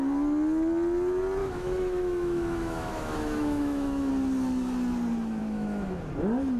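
Motorcycle engine under throttle: it revs up for about two seconds, then its pitch slowly sinks as the throttle eases, with a short, quick rev near the end.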